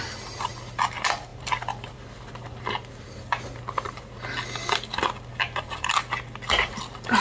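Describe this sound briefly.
A knife scraping and prying inside a leather boot, digging out old crumbly filler: irregular scratches, crackles and small clicks.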